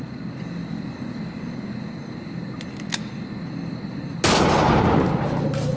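A single loud pistol shot about four and a half seconds in, ringing down afterward, with two faint clicks shortly before it; a low hum lingers after the shot.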